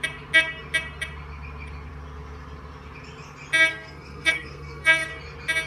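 Metal detector sounding short beeps as a large metal part is waved past its coil. There are four quick beeps about half a second in, then five more about every two-thirds of a second from about three and a half seconds in, over a steady low hum.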